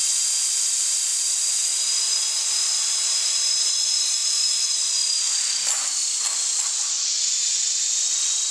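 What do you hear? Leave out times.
Small RC helicopter hovering, with a new metal rotor head and blades: a steady high motor whine over rotor hiss, its pitch drifting gently up and down with the throttle.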